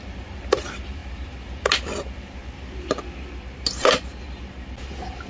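Several short, sharp clinks and knocks of a metal mixing bowl and spatula against a glass baking dish while thick cake batter is poured in and scraped out; the loudest knock comes about four seconds in.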